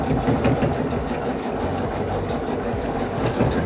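Electric sewing machine running steadily, stitching a quarter-inch seam through a quilt block where several seam allowances are stacked up.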